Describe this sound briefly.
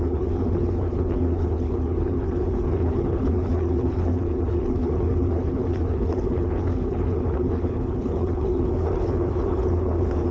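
Steady, loud rumble of wind buffeting and road vibration picked up by a GoPro Hero5 Session camera on a road bike while riding.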